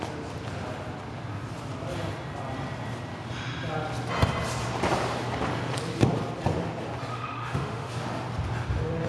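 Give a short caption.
Grapplers' bodies thudding and shifting on foam mats during sparring.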